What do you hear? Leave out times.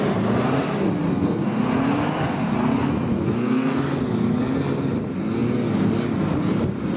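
Small hovercraft's engine and rear ducted propeller running.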